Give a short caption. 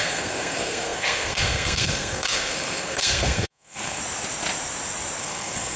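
Rainforest insects keep up a steady, high, hissing chorus.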